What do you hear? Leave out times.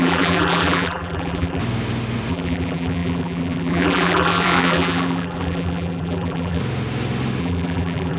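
Ford 289 small-block V8 in a drag car running on a chassis dyno.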